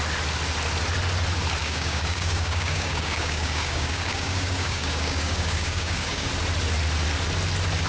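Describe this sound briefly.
Water falling over a small rocky cascade, a steady rushing splash, over a low, uneven rumble.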